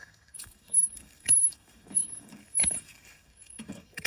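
A run of about six sharp clicks at uneven intervals, most of them followed by a brief high, thin ring.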